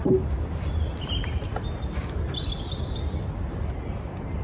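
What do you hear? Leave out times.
Sharp knocks of repeated tool strikes. There are a few single knocks.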